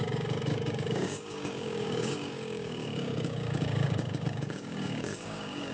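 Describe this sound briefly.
A cold two-stroke motorcycle engine idles.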